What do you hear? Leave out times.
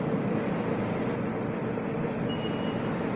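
Steady machinery hum in a machine shop.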